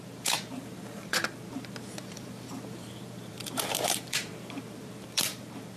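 Olympus OM-2N 35mm SLR being worked by hand: single sharp shutter-and-mirror clicks about half a second in, at about a second and a half, and near the end. A little past the middle comes a quick cluster of smaller clicks and rattle.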